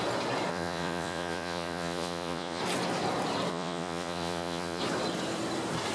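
Steady outdoor background noise with a faint low hum through the middle and a few faint ticks; no distinct event stands out.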